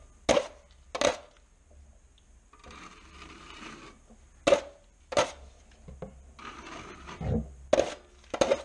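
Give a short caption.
A 12-inch drywall knife dragged across half-dry joint compound on a ceiling in knockdown passes over stomp texture, with a soft scraping on each pass.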